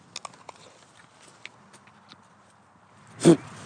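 Scattered small, crisp crunching clicks of someone chewing a bite of fresh raw apple, then one brief, loud voiced sound near the end.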